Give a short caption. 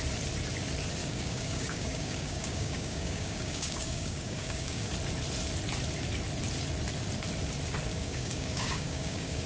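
Two flour-coated whole sea bass shallow-frying in hot oil in a frying pan: a steady sizzle with scattered small pops and crackles.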